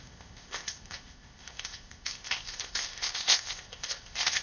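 Foil trading-card pack wrapper crinkling as it is handled and opened: scattered sharp crackles that grow denser and louder, loudest near the end.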